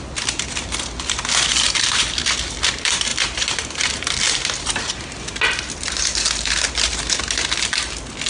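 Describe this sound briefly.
Aluminium foil crinkling and crackling as hands squeeze and mould it into a small sculpture.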